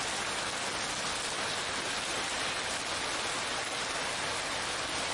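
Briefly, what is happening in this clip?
Steady rain falling on a wet surface.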